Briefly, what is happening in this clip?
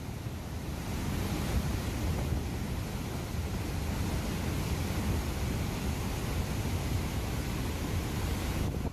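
Floodwater gushing through the lifted spillway gates of the Musi Project dam and churning at the foot of the spillway.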